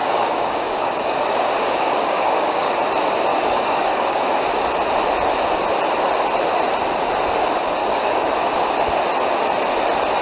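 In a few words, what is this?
rushing water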